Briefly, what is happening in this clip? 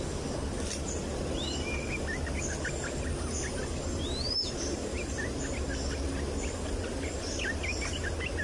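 Red-whiskered bulbuls calling.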